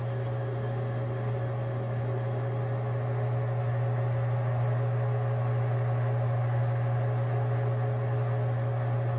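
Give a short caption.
Metal lathe running steadily under power with a strong low hum, the tool taking a facing cut on a welded steel hydraulic fitting.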